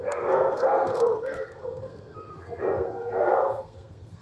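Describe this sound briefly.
Dogs in shelter kennels barking and whining in several drawn-out, pitched bursts.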